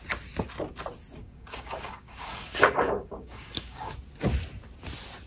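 Pages of a hardcover picture book rustling and flapping as it is leafed through to the end and shut, with a thump of the cover closing about four and a half seconds in; the sound then cuts off to silence.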